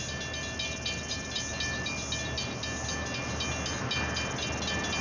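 Diesel-hauled freight train approaching, its locomotive engine rumbling low and steady. Over it, level crossing alarm bells ring at about three strokes a second.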